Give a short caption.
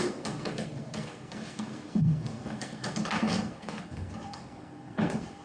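Cats playing on a carpeted cat tower: irregular scratching and clicking of claws on its fabric platforms and sisal posts, with a few soft thumps of paws and bodies landing.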